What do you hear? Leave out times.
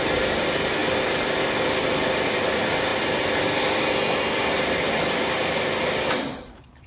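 Pressure washer running steadily.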